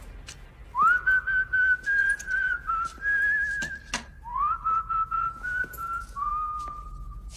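A man whistling a tune in two long phrases, each opening with an upward slide, starting about half a second in and fading near the end. A couple of sharp knocks fall around the middle.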